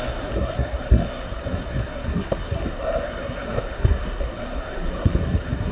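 Irregular low thuds and rumble from movement and handling against a body-worn camera, over a faint steady hum.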